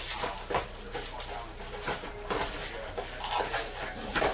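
Cardboard trading-card box being handled and opened by hand: faint rustling and light tapping of the card stock, with one louder knock near the end.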